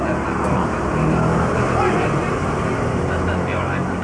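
Steady low background rumble with a faint haze of noise, swelling slightly about a second in, and faint indistinct voices in the background.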